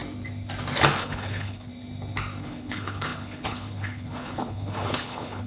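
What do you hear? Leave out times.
Plastic parts of a Nerf Rival Roundhouse blaster being handled and fitted together by hand: scattered small clicks and taps.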